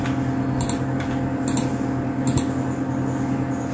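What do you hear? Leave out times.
Computer keyboard keys tapped in short, irregular clicks, over a steady low hum.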